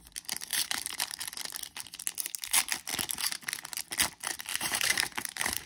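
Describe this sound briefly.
Foil wrapper of a Leaf Draft football card pack being torn open and crinkled by hand.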